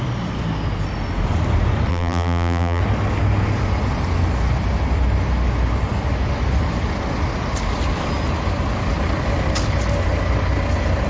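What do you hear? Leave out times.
Street traffic passing on a busy road.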